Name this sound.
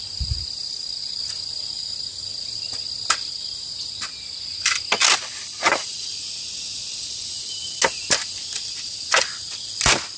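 chopping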